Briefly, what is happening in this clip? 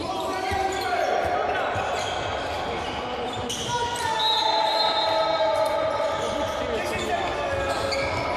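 Handball game in a large sports hall: the ball bouncing on the court, with players' shouts and calls echoing in the hall.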